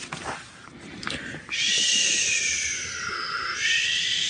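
A picture-book page turned over with a short papery rustle, then a long whispered 'sssss' hiss, about four seconds, voicing the sound of falling snow.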